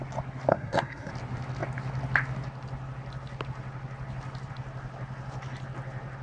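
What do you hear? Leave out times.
Standard poodle mother licking and chewing at her newborn puppy's umbilical cord.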